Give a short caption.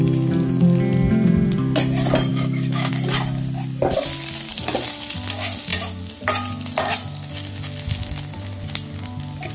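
Mashed cauliflower stalks sizzling as they fry in mustard oil in a pan, while a metal spatula scrapes and taps against the pan again and again.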